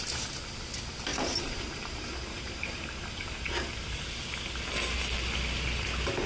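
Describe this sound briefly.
Fried dal vadas being set down one by one on a paper towel over a plastic plate: faint, scattered soft taps and paper rustles at irregular times over a low background hiss.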